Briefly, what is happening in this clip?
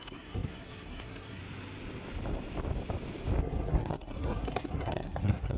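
Typhoon wind gusting hard over the microphone, with rain and crackles of buffeting.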